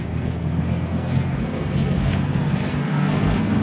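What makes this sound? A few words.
vehicle engine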